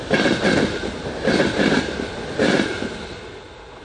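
A train rolling on jointed track: the wheels clack in pairs about once a second over a steady rumble, fading toward the end.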